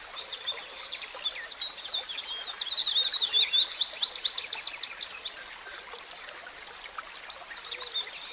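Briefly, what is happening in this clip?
A small bird singing in bouts of fast, high, repeated chattering notes, four phrases in all.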